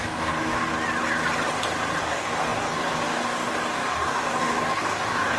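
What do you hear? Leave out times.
Young mallards and Canada geese splashing and bathing in a small pond, wings beating the water, over a steady mechanical hum.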